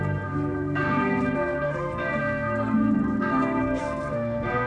Mitte, Berlin, Germany - Cathedral Bell with guitar accompaniment, or vice versa
Late afternoon busker plays in time, sort of, with the cathedral bell.
18 October